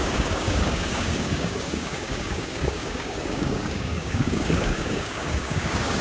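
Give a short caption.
Sea waves washing and breaking over shoreline rocks, a steady rushing surf that swells and ebbs, with wind buffeting the microphone.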